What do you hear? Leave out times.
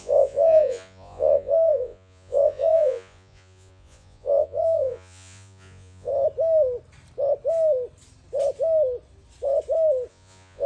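Spotted dove cooing.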